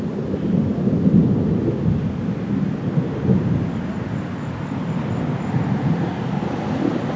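Thunder rumbling low and unevenly during a storm.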